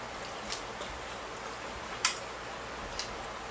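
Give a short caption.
Eating noises: a handful of short, sharp smacks and clicks from chewing with the mouth closed, spaced irregularly, over a steady low background hum.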